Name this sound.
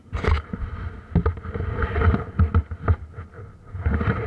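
motorcycle engine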